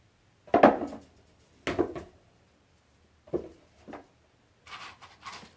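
A handful of short knocks and scraping rubs from objects being handled and set down, the loudest about half a second in, with lighter scrapes near the end.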